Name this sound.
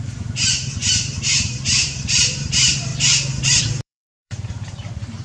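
monkey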